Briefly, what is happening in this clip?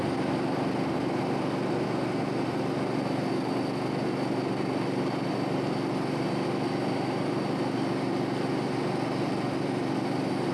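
Steady engine hum, like an idling vehicle.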